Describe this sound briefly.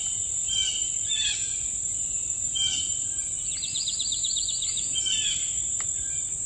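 Wild birds calling over a steady high-pitched drone of insects.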